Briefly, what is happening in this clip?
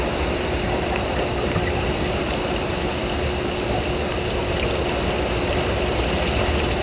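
Steady rush of turbulent tailwater churning below a hydroelectric dam's outflow, with a faint steady hum underneath and a few light ticks.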